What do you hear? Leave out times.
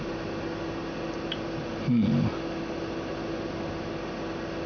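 Steady hum of the powered-up HP 1650A logic analyzer.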